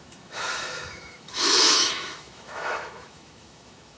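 A man crying and sniffling: three noisy breaths in and out through the nose, the loudest about one and a half seconds in and a weaker one near three seconds, as he wipes his nose with a tissue.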